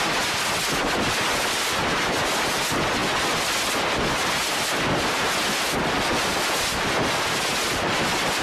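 Loud, harsh static-like noise filling all pitches evenly, with no tune or rhythm: audio mangled by editing effects. It drops out briefly just after the start.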